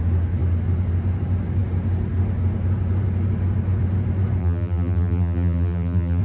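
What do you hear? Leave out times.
Chevrolet LT1 383 stroker small-block V8 running on an engine dyno, held at a steady speed.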